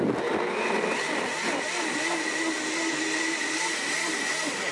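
Countertop blender running steadily at high speed, blending a jar of tomatoes, jalapeños, onion and cilantro into salsa. A steady motor whine runs through it.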